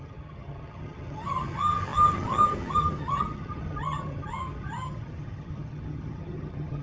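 A baby monkey's short, high-pitched cries: about nine in quick succession, roughly three a second, with a brief pause before the last three.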